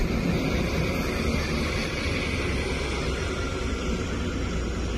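Front loader's diesel engine running under load as it pushes snow, a steady heavy rumble.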